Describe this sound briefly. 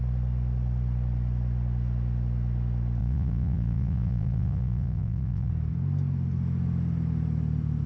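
Exhaust of a Toyota Aristo's 2JZ twin-turbo inline-six, heard right at the tailpipe while driving.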